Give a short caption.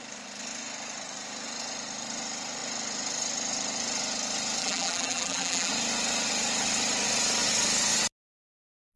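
AL-KO 620 ride-on lawn mower's petrol engine running steadily, getting louder as the mower drives closer.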